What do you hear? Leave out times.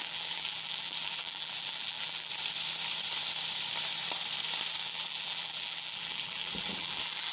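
Cubes of beef searing in hot oil in a cast-iron skillet.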